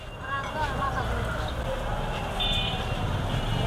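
Busy street traffic: a steady low rumble of passing vehicles, with faint voices and a brief high-pitched tone a little after two and a half seconds in.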